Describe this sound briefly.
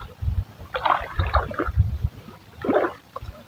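Shallow muddy water sloshing and splashing in several short bursts as someone wades and works their hands through it.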